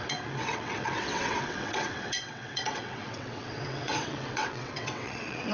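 A steel spoon stirring coconut milk into cooked pineapple in a metal pot. It clinks and scrapes against the pot in irregular clicks.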